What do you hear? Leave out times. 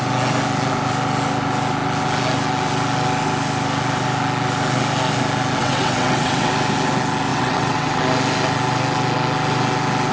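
Pressure washer's small engine running steadily, with the hiss of its water jet on stone.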